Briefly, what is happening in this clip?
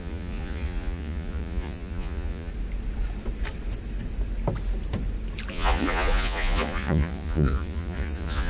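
Scattered knocks and clatters on a wooden boat as a hooked mangrove jack is brought aboard and handled.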